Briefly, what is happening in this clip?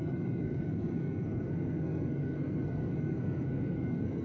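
Jet airliner cabin noise heard by the wing during descent: a loud, steady low rush of airflow and turbofan engine, with a faint steady high whine above it.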